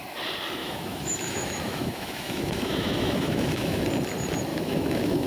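Wind rumbling on the microphone, growing stronger about two seconds in. A faint, short, high note sounds twice, about three seconds apart.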